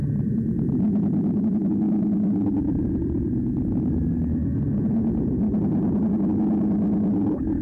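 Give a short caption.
Experimental tape-loop sound-poetry piece of whistles and voice in a reverberation chamber, layered on a repeating loop. A dense, low rumbling wash runs throughout.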